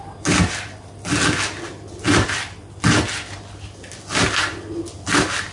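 Kitchen knife slicing green onion on a plastic cutting board, a short crisp cut about once a second, six in all.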